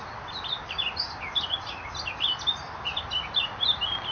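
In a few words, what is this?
bird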